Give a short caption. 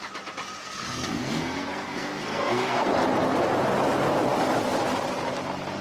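A truck engine starts and pulls away, its pitch rising as it accelerates.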